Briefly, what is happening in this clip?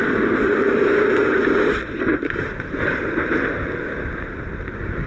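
Fire hose nozzle flowing water in a steady hiss, knocking down the fire.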